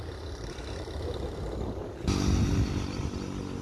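Low outdoor rumble, then, after an abrupt change a little past halfway, a steady engine hum from a motor vehicle running nearby.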